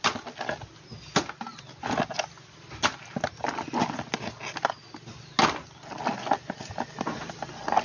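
Fish and blue crabs being shifted by hand in a plastic tub: irregular clacks and knocks of crab shells and fish against each other and the tub, the loudest knock about five and a half seconds in.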